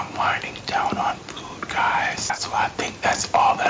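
A man whispering words in a steady run, with sharp hissing consonants.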